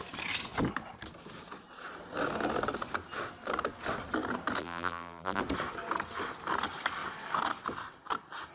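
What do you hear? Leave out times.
Scissors snipping through large sheets of printed paper in irregular runs of cuts, with the paper rustling and scraping as the sheets are moved.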